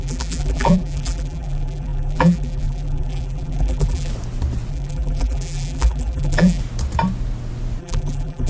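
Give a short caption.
Computer keyboard being typed on. Scattered single key clicks come first.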